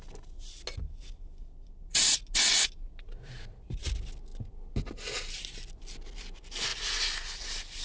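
Brake cleaner sprayed from an aerosol can in two short hissing bursts about two seconds in, then a cloth rubbing back and forth to wipe the steering-wheel paddle shifter clean.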